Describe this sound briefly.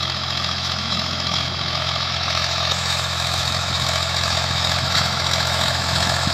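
Swaraj 855 tractor's three-cylinder diesel engine running steadily while pulling a cultivator through ploughed soil, growing louder as it comes closer.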